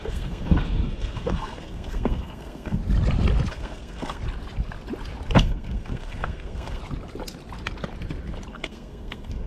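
Fast-flowing brook water with wind and handling rumble on the microphone, broken by irregular clicks and knocks from the spinning reel and landing net; the sharpest click comes about halfway through.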